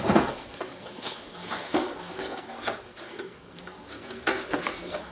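Scattered light clicks and knocks as a refrigerator's freezer door is opened and its contents handled.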